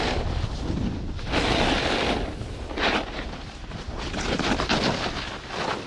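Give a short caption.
Capita Spring Break Slush Slasher snowboard carving and scraping across packed snow through a series of turns, each turn a swelling hiss.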